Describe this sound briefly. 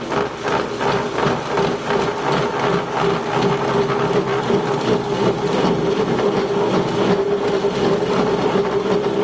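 An old milling machine running, its dull scissor-serration form cutter taking a pass across scrap steel with a rough, rhythmic chattering cut.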